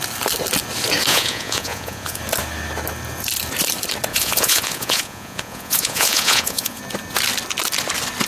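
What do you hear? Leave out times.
Adhesive masking film being peeled off a painted, carved walnut board: crackling, tearing rips in short irregular spells as the film lifts from the wood and small pieces are picked out of the carved letters.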